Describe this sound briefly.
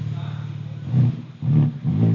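BMW M4 G82's S58 twin-turbo straight-six idling through its exhaust with both exhaust valves held open by an aftermarket valve controller.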